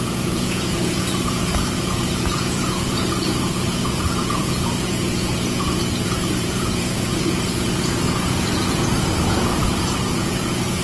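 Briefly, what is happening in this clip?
Reef aquarium's circulating water trickling and splashing steadily over a constant low hum, with a few short clicks.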